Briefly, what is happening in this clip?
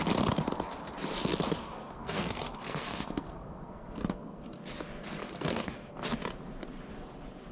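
Irregular crunching and scraping in snow.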